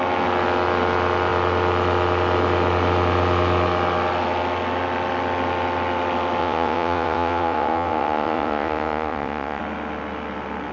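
Paramotor engine running steadily at high power in a climb, its pitch and loudness easing down a little in the last few seconds as the throttle comes back. Freshly carburettor-tuned, it runs smoothly.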